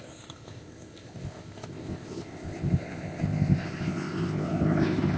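A motor vehicle's engine running, growing steadily louder through the second half as it comes closer.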